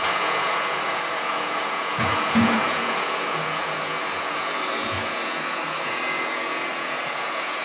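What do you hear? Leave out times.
Flat die pellet mill running as it presses wood pellets.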